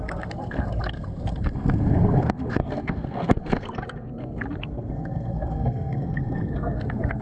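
Underwater sound of a diver's air: bubbles gurgling, louder about one and a half seconds in, over a steady low rumble, with many scattered sharp clicks.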